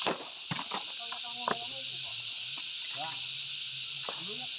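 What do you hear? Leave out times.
Hand-swung hammer striking a large block of dark stone to split it: about twenty sharp, irregularly spaced blows, over a steady high hiss.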